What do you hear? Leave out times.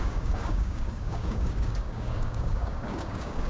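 Wind buffeting the microphone, a steady low rumble over the lapping of choppy water around a small boat.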